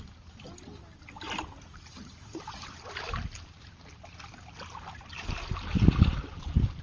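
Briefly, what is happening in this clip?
Water lapping gently against a rocky shore.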